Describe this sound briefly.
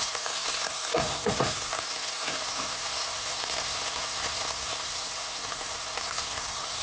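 Shredded chicken, onion, garlic and green chillies sizzling in hot oil in a pot while being stirred with a wooden spatula: a steady frying hiss with scraping and occasional sharper clicks.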